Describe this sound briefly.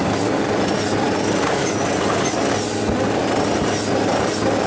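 Drag racing car engines revving hard, the pitch climbing and falling several times.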